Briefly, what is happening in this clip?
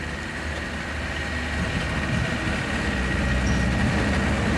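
Light dump truck's diesel engine running as the truck drives slowly over a rough dirt track, growing steadily louder as it approaches. A steady high whine sounds alongside the engine.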